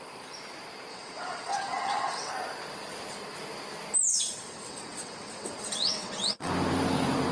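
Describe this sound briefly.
A squirrel calling.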